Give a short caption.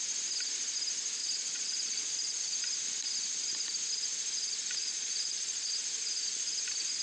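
Insects trilling.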